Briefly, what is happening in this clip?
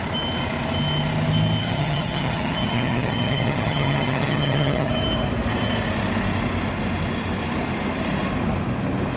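Fire engine's reversing alarm beeping in a steady, evenly spaced high pitch over the truck's diesel engine running as it backs up.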